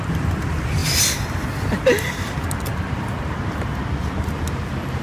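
Cardboard and clear plastic packaging of a GoPro camera box being handled and pulled apart: a crinkle about a second in, a sharp knock about two seconds in, then a few light clicks. A steady low rumble runs underneath.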